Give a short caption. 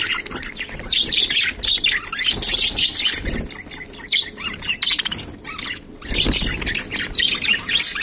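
A flock of budgerigars chattering: a continuous, busy warble of rapid overlapping chirps and tweets from many birds at once.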